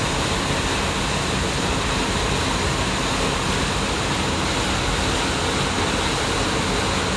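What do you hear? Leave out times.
A ferry's engines running steadily under way, with the rushing, churning water of the propeller wash at the stern.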